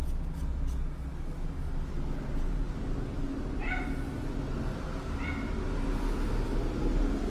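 Steady low background rumble, with two short high-pitched calls about a second and a half apart near the middle.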